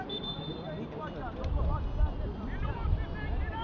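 Footballers' shouted calls carrying across an open grass pitch, several short voices one after another, with wind rumbling on the microphone from about one and a half seconds in.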